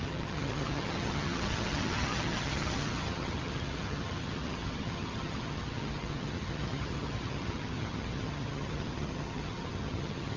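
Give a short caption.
A large waterfall rushing steadily: a constant, even wash of noise.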